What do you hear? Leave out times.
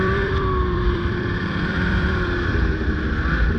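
Snowmobile engine running under changing throttle while riding through deep snow.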